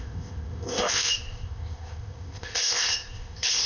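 Metal swords, which the fighters take to be aluminum, clashing blade on blade three times, each strike a sharp clang, two of them with a short high ring.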